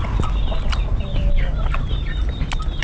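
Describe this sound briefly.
Close eating sounds: chewing and slurping frog soup, with a metal spoon clicking on a plastic plate, over chickens clucking in the background.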